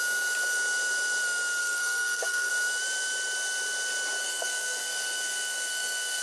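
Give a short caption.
Electric heat gun running: a steady high-pitched whine from its fan motor over the hiss of the hot air flow.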